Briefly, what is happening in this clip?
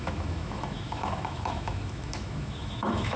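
Thin wooden stick poking and working potting soil in a clear plastic pot: scattered light taps and scrapes, with a few sharper clicks, over a steady low hum.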